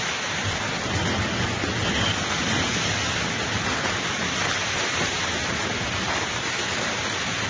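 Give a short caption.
Steady, even hiss of outdoor winter ambience.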